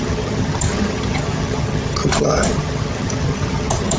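A few faint, sparse computer mouse and keyboard clicks as values are entered and applied, with one slightly louder short sound about two and a half seconds in.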